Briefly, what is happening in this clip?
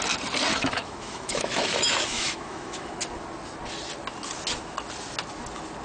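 Irregular clicks, knocks and clinks of an old wooden wall clock being handled and turned: the case bumping and its loose metal movement parts and chain rattling.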